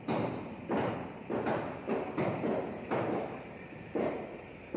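Repeated sharp knocks, irregular at roughly two a second, each ringing briefly in the steel shipping container: workers knocking loose the wooden chocks that block the forklift's wheels.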